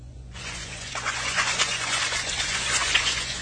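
Water running and splashing, fading in about half a second in and growing louder, over a faint steady low hum.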